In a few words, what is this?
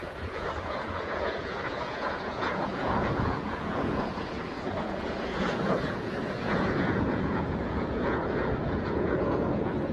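jet aircraft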